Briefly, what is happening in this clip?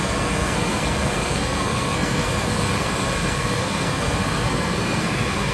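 Steady drone of running factory machinery and ventilation, with a few faint, steady whining tones over it.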